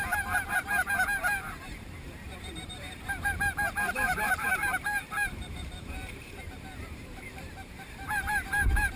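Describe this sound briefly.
Snow geese calling: clusters of quick, short, high honks that come in runs of several at a time, with quieter gaps between them.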